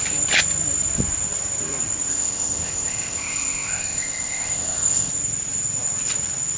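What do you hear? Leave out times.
Insects droning steadily at a high pitch, over a low rumble.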